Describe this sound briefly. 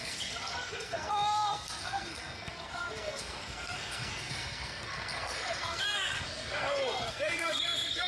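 Basketball game in a large gym: sneakers squeaking on the hardwood court and the ball bouncing, over a steady background of spectators and players talking and calling out.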